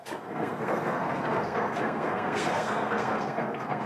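Audience applauding, many hands clapping at once in a dense, steady patter that builds up within the first half second and then holds.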